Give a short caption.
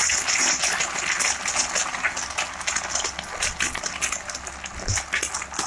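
An egg frying in hot oil on a flat griddle (tawa).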